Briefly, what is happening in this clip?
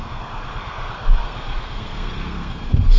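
A car passing on the road.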